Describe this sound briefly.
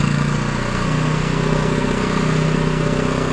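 Detroit 3-53T three-cylinder two-stroke turbo diesel running steadily.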